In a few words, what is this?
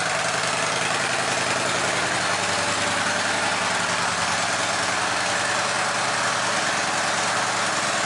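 motorcycle engine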